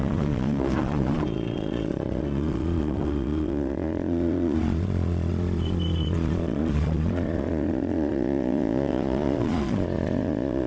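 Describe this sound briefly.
KTM RC 200's single-cylinder engine running through an SC-Project aftermarket exhaust while riding in traffic. The engine note rises and falls several times as the rider opens and closes the throttle.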